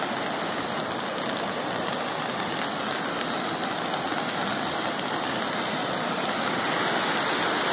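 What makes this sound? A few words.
water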